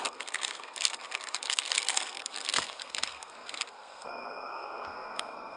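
Plastic packaging crinkling and crackling as it is handled, for about four seconds. A steady rushing hiss comes before and after it.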